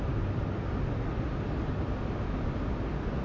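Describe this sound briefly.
Interior of an R211A New York City subway car: steady low rumble of the wheels and running gear as the train slows along a station platform and comes to a stop.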